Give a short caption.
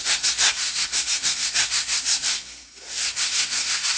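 A small hand scrub brush scrubbing algae and mildew off a rough plaster wall in quick back-and-forth strokes. It stops briefly a few times.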